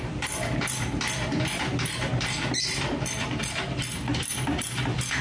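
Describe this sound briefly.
Socket ratchet wrench clicking in quick, repeated strokes as bolts are loosened at a scooter's rear wheel and muffler, over a steady low hum.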